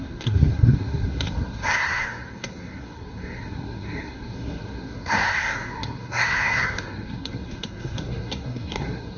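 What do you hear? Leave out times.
A crow cawing: three loud harsh caws with a few softer calls between them. Light clicks and taps of a brake master cylinder's metal parts being handled run underneath.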